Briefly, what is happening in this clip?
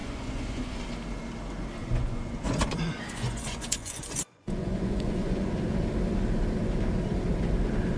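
Truck driving, heard from inside the cab: a steady low engine and road rumble.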